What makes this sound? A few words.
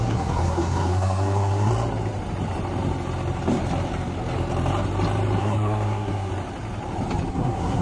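backhoe loader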